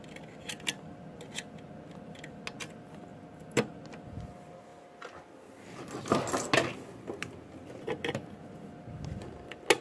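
Scattered clicks and light rattles of cables and connectors being handled and plugged into a desktop motherboard's ports, with a busier stretch of handling noise a little past the middle.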